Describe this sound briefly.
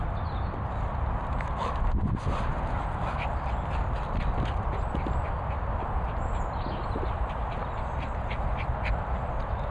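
Dogs running on grass close to the microphone: paws thudding on the turf and small sharp clicks, over a steady low rumble of wind on the microphone.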